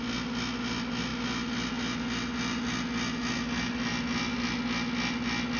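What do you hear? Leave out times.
A steady mechanical hum and whir with one strong low tone, unchanging throughout.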